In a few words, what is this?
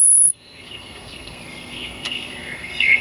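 birds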